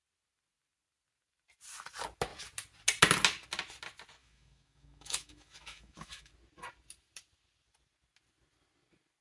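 Paper rustling and handling as sticker sheets are shuffled and moved over a desk, with sharp clicks and taps mixed in; the rustling is densest and loudest about two and a half to three and a half seconds in, then thins to a few scattered taps.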